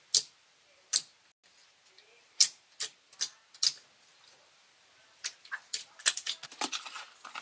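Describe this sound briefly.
Slime squeezed and pressed by hand, giving sharp wet clicks and pops as air pockets burst, at times in a steady run.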